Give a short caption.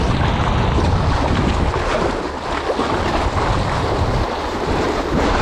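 Sea waves washing and breaking against shoreline rocks, with wind buffeting the microphone in a heavy, uneven rumble.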